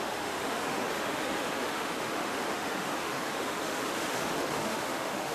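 Steady rushing noise like ocean surf, with a slight swell about four and a half seconds in.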